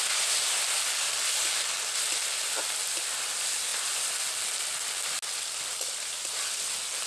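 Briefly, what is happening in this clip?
Ground ginger, garlic and green chilli paste with fried onion sizzling steadily in hot mustard oil in a kadai as it is stirred, with a few light clicks.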